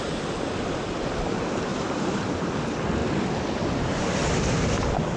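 Ocean surf washing around shoreline rocks, with wind on the microphone; the wash swells about four and a half seconds in.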